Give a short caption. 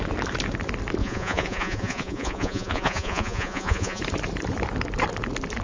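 A steady bed of bubbling, gurgling water sound, dense with small pops and crackles.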